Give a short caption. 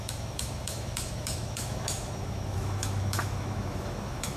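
Tent stake being hammered into the ground.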